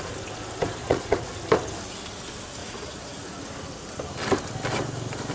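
Mee goreng noodles sizzling in a wok over very high heat, with a spatula striking the wok four times about a second in and louder bursts of sizzle near the end as the noodles are tossed.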